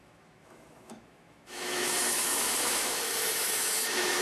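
Stationary belt sander grinding a small piece of wood held against the running belt, shaping the curve of a replacement bracket. It cuts in about one and a half seconds in as a loud, steady hiss with a hum, and stops at the end; before it there are only a few faint knocks.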